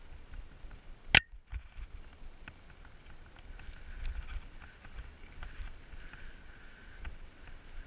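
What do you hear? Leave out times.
Mountain bike ridden fast down a leaf-covered dirt singletrack, heard from an action camera mounted on the rider or bike: an uneven low rumble of the bike and tyres over the ground.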